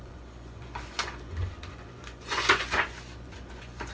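Picture-book pages being turned and handled: a short paper rustle about a second in, then a longer, louder rustle around the middle, over a faint steady room hum.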